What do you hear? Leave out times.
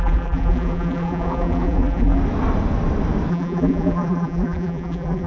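Car driving slowly along a city street.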